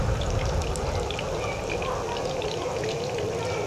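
Battered chicken pieces sizzling in hot oil in a frying pan, with many small scattered crackles.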